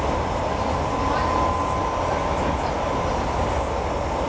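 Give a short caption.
Hamburg S-Bahn class 472 electric multiple unit heard from inside the car while running along the line: steady running and track noise, with an electric motor whine slowly rising in pitch.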